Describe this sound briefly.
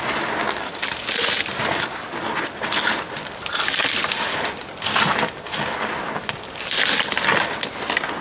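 Stones and dirt being handled.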